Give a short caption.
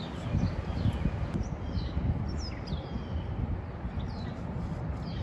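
Small birds chirping over and over in short falling notes, over a steady low rumble.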